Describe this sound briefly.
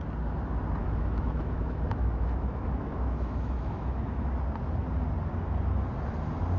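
Background road traffic: a steady low rumble.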